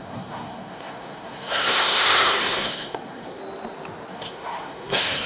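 A loud burst of hissing, like a spray, lasting about a second and a half, then a second shorter hiss that starts suddenly near the end and fades.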